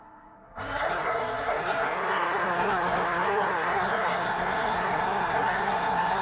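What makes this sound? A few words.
belt sander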